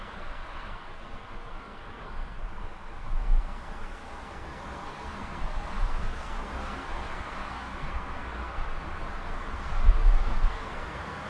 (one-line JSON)
{"title": "Rissen, Hamburg, Deutschland - Traffic", "date": "2016-02-06 20:08:00", "description": "Traffic rushing in and out the city", "latitude": "53.58", "longitude": "9.76", "altitude": "21", "timezone": "Europe/Berlin"}